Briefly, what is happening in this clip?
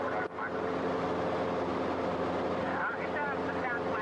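Steady drone of a light single-engine plane's piston engine and propeller, heard from inside the cabin in flight.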